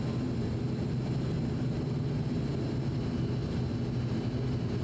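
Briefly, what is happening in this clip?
ATR 42-600's Pratt & Whitney PW127 turboprop engines and propellers at taxi power, heard inside the cabin beside the nacelle: a steady drone with a low propeller hum.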